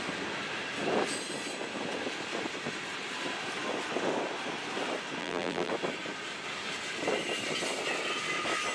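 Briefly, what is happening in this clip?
A freight train of covered hoppers, tank cars and lumber-loaded flatcars rolling past: a steady rumble of steel wheels on the rails with clickety-clack over the rail joints.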